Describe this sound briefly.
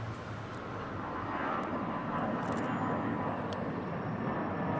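Jet airliners (an Airbus A330, a Boeing 737-800 and an Airbus A320) climbing out after takeoff, their engines at takeoff power making a loud, steady rumble.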